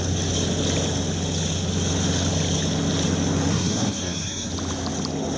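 A steady low engine hum, with a steady high chirring of insects above it.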